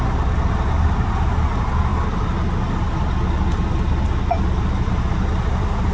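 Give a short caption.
Scania P370 truck's nine-litre five-cylinder diesel engine idling steadily with a low hum.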